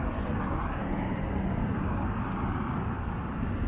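Steady road traffic noise: a continuous low rumble of car engines and tyres.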